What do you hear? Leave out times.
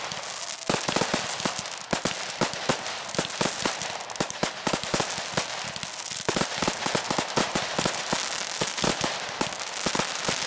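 Fireworks display.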